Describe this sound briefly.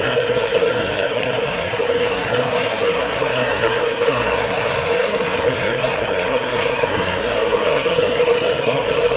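Steady mechanical drone of a ship's engines and machinery: a constant, unchanging hum over an even rushing noise.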